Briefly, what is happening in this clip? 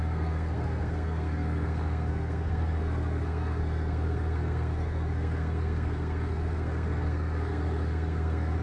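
Torpedo 45 tractor's diesel engine running steadily under load, a low, even drone as it pulls a two-furrow plough through dry ground in fourth low gear.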